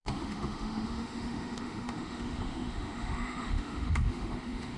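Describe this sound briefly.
Battery-powered ride-on toy cars driving on a concrete driveway, their electric motors running with a faint whine over steady outdoor noise.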